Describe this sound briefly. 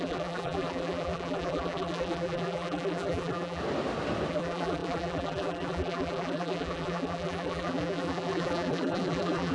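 Commuter train running, heard from inside the passenger coach: a steady rumble of wheels on rail.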